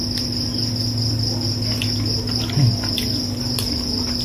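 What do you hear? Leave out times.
Crickets chirping in a steady high trill, with scattered soft clicks and smacks from eating rice and fish by hand.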